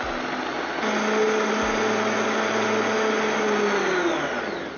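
Countertop blender motor running loud and steady as it purées a hot tomato gravy, stepping up in speed about a second in. Near the end it switches off and the whine falls away as the blades spin down.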